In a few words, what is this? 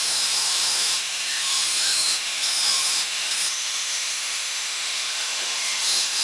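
angle grinder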